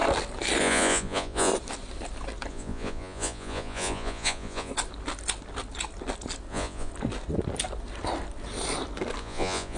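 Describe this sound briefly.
Close-miked eating sounds: bites into a large rolled flatbread wrap and steady chewing, with many quick wet mouth clicks.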